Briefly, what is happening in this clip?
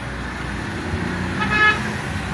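Road traffic with a vehicle engine running and four short horn toots.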